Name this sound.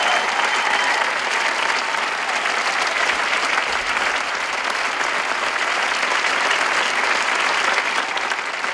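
applause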